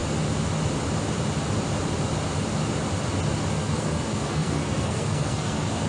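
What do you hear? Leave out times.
Steady in-flight cabin noise of an Airbus A319 on approach: rushing air with a low hum and faint high whines from its twin jet engines, unchanging throughout.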